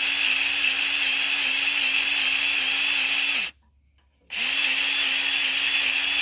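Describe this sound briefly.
Cordless battery-powered grease gun running, its motor whining steadily as it pumps grease into the backhoe joystick's control valve.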